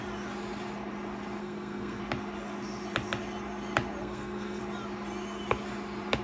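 Steady low hum with a few sharp, light ticks scattered through. The last ticks come from a new Apple Pencil tip tapping the iPad's glass screen as writing starts.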